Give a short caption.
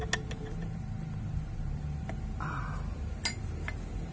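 Steel parts clinking and knocking as a machined six-tooth gear is worked onto a shaft to test its fit.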